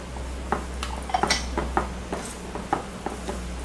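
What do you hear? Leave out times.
Metal spoon clinking and scraping against a bowl while stirring a thick semolina and curd batter with water just added: irregular light clinks.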